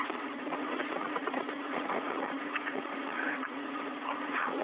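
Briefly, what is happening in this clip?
Open space-to-ground radio channel with no one talking: a steady hum and hiss with a few short crackles.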